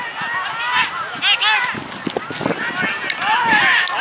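Players shouting to each other across the field during an Australian football match: a string of short, high, arching calls, loudest near the end.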